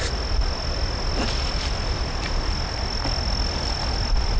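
An insect chirring steadily on one high, unbroken note, over a low rumble and a few faint knocks.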